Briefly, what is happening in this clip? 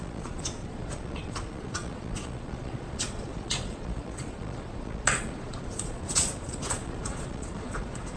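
Close-miked chewing and lip smacking while eating snow crab meat: irregular wet clicks and smacks.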